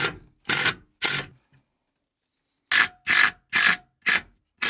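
Short back-and-forth scraping strokes, three and then, after a pause of about a second and a half, five more, each lasting about a third of a second.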